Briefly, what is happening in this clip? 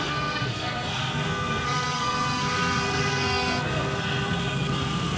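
Many car horns honking in long, overlapping blasts over a crowd's voices.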